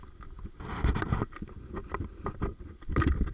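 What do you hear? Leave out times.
Handling noise from a camera carried by a hiker on the move.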